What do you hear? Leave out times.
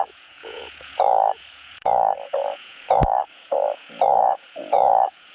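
Truncate-snouted burrowing frog (Glyphoglossus molossus) calling.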